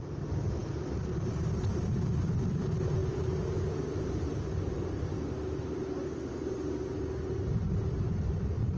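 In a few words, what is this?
motorboat engine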